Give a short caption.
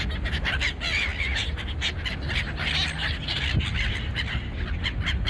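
A flock of black-headed gulls calling, many short calls overlapping one after another, over a steady low rumble.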